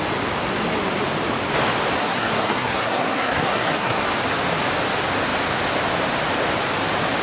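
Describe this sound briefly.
Steady, even rushing noise with a brighter high hiss, with no distinct strokes or knocks.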